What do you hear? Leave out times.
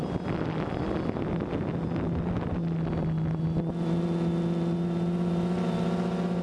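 DJI Phantom 2 quadcopter's motors and propellers humming steadily.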